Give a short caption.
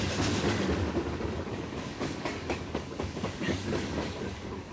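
Freight train passing at close range: the steady rumble of the cars rolling by, with the clickety-clack of wheels over rail joints.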